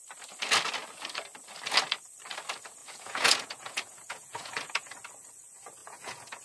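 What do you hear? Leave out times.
Irregular knocks, taps and clatters of hand work.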